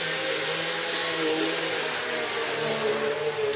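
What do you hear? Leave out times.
Electric model train running around a tabletop layout: a steady motor whir with a wavering whine and wheel noise on the track.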